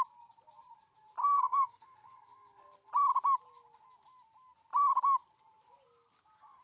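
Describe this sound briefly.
Zebra dove (perkutut) singing. A soft, rapid stutter of cooing notes comes first.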